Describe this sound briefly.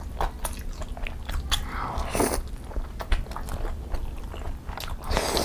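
Close-miked biting and chewing of steamed chicken momos soaked in spicy jhol gravy: wet mouth clicks throughout.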